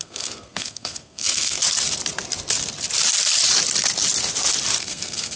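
Dry fallen leaves and twigs rustling and crackling under a hand clearing the leaf litter away from a porcino mushroom, in uneven bursts, with two sharp clicks about half a second in.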